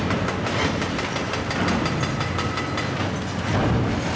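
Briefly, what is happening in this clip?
Hydraulic demolition hammer with a ball-shaped tip pounding through a reinforced concrete bridge deck: loud, rapid, evenly spaced blows.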